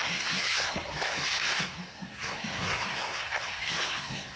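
Shallow pond water splashing and sloshing in several surges, about one a second, as a cast net is hauled in by hand through it and a man wades in the water.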